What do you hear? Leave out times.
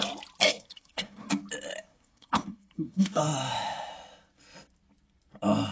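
A man burping.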